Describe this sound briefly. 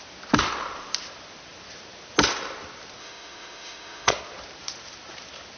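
Small axe chopping through dead branches.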